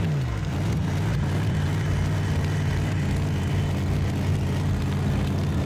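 Simulated monster-truck engine sound for a Grave Digger ride-on toy truck: a rev that falls away just after the start, then a steady, low-pitched engine note.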